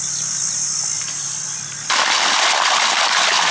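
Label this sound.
water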